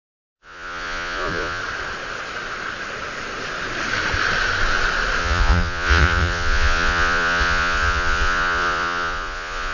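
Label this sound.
river rapids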